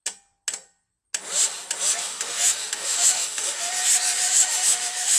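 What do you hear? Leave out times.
Starter motor cranking a 6.9 litre V8 diesel that has its glow plugs out, spinning it freely without firing.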